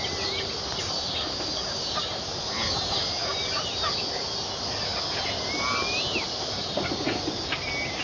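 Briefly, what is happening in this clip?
Farmyard poultry calling on and off.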